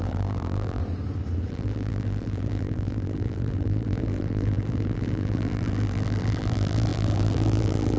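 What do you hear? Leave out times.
Motor vehicle engine running with a steady low drone.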